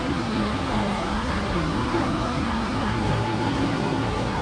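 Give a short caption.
Supercharged, fuel-injected 427 Chevy big-block V8 in a circle-racing V-drive boat, running hard at a steady speed over a rush of water and wind.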